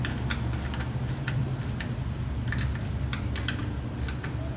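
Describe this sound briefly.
Hand ratchet clicking in short, irregular runs while tightening the timing belt tensioner bolts, over a steady low hum.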